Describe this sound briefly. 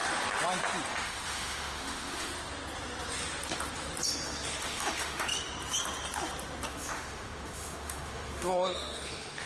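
Table tennis rallies: the plastic ball clicking off rubber paddles and the table in quick runs of sharp knocks, several rallies in a row, echoing in a large hall.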